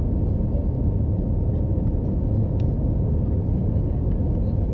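Cabin noise inside an Airbus A319 climbing out after takeoff: the jet engines and rushing airflow make a loud, steady low rumble, with a faint steady hum over it.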